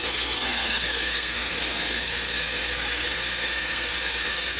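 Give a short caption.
Thermwood five-axis CNC router cell running, with its head moving between cuts: a steady, loud rushing hiss of air from the dust extraction and vacuum system.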